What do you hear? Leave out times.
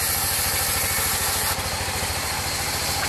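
Sawmill log saw and its drive engine running steadily while the blade cuts lengthwise through a mahogany log. The engine drones low under a high hiss from the cut, and the hiss grows and fades several times as the log is fed.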